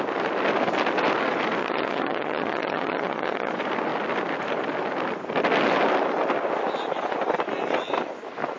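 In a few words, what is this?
wind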